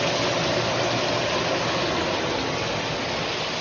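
Hot oil sizzling steadily in a pan while a batch of fried mushrooms cooks.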